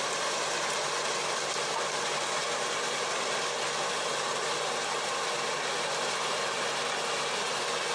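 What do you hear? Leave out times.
Kubota KL270 diesel tractor running steadily under load as it pulls a wide Kobashi harrow through a flooded rice paddy, puddling it. It grows gradually fainter as it moves away.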